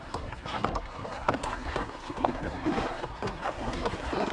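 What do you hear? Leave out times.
Water splashing and rushing around a kayak on the river.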